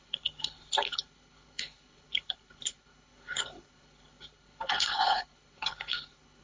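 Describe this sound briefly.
Close-up eating sounds: wet smacking and chewing of a soft, syrupy sweet taken from a spoon, in irregular short bursts.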